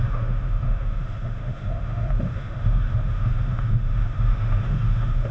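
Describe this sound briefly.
Steady wind buffeting the microphone over the rush of water along the hull of a racing yacht heeled over and sailing hard upwind.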